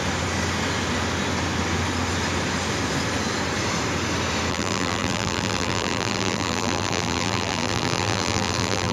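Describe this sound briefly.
Long cement freight train rolling slowly past with a steady rumble and deep hum.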